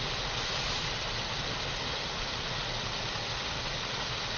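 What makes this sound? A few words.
waterfall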